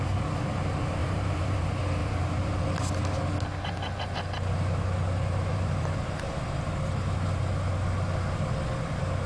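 Bombardier ALP-45DP locomotive rolling slowly in at the head of its train with a steady low hum. A sharp click comes about two and a half seconds in, followed by a short run of quick, light ticks.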